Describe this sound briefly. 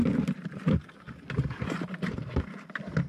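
Rubber waders rubbing and scuffing as someone moves and crouches on grass and mud, with irregular sharp knocks and thumps.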